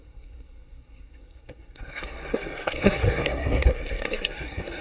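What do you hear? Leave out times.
Dog plunging into a swimming pool, heard from underwater.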